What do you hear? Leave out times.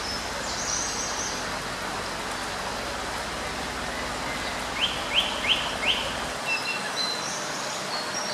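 Small birds singing.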